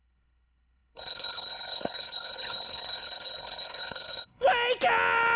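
Alarm clock ringing: it starts suddenly about a second in, rings steadily for about three seconds and cuts off. A short burst of a voice follows near the end.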